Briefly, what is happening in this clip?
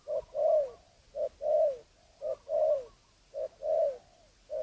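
Spotted dove cooing.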